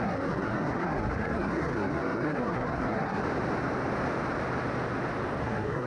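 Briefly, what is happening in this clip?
Steady rush of surf washing in at the water's edge, mixed with wind buffeting the action camera's microphone.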